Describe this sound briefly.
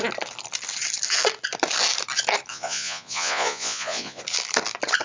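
A latex 160 modelling balloon being twisted and pinch-twisted by hand: a continuous run of short rubbery squeaks and crackling as the inflated latex rubs and turns on itself.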